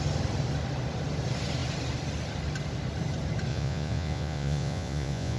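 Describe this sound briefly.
A steady low mechanical drone, with a few sharp clicks.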